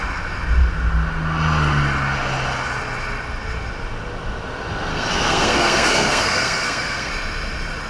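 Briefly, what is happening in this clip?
Highway traffic passing on wet pavement: vehicle after vehicle hisses by, each one swelling and fading.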